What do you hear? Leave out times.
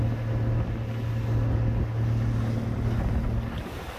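Boat engine running with a steady low drone over rushing water and wind on the microphone.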